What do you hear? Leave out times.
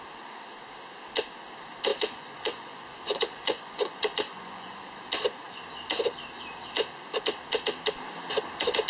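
Irregular sharp clicks and taps, some in quick clusters, over a faint steady hiss.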